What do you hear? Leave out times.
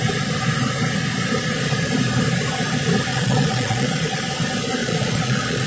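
Interlock circular knitting machine running: a steady, dense mechanical whir with a hiss over it, unbroken throughout.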